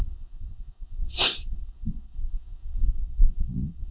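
A man's short, breathy nasal burst close to the microphone about one and a half seconds in, followed by two faint, low murmurs from the voice.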